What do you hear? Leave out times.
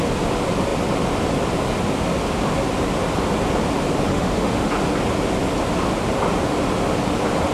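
Steady rushing noise with a faint machinery hum in an underground metro station.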